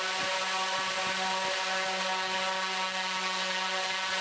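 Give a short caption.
T-Motor U13 100kV brushless motor spinning a 29x9.5 three-blade carbon propeller at full throttle: a loud, steady propeller drone with a strong low hum and many overtones, its pitch holding even throughout.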